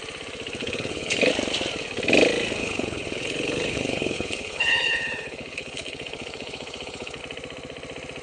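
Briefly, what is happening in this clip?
Trials motorcycle engine heard from on board, opened up in repeated short bursts of throttle with lower running between, as the bike is picked through rough ground.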